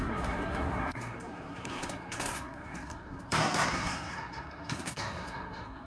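BMX bike rolling over pavement with a steady rushing noise, then a single loud, sharp clack of the bike striking a brick ledge about three seconds in, followed by a few lighter knocks.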